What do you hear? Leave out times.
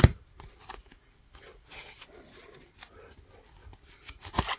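Sports trading cards being flipped through by hand: cards slide and rustle off the stack, with a few sharp clicks and snaps.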